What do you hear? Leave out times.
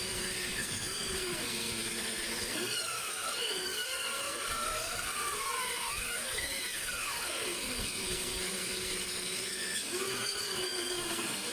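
Small benchtop band saw running and slowly cutting through a block of wood: a steady mechanical whine made of several tones.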